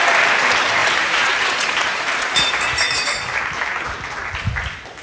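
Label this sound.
breaking glass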